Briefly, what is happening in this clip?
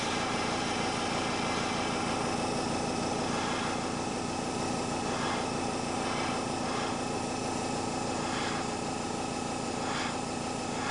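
Steady motor hum and hiss of an airbrush compressor and paint-booth fan running.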